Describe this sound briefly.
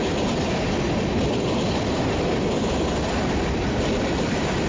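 Freight train's covered hopper cars rolling steadily past: a continuous rumble and rattle of the cars with the wheels clicking over the rail joints.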